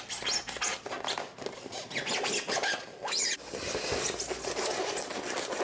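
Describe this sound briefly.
A knife blade sawing through a styrofoam half ball: a scratchy, squeaky rasping in quick repeated strokes as it cuts through the foam.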